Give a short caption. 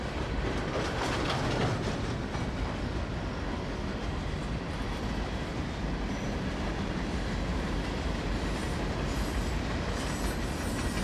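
A long string of freight boxcars rolling past close by.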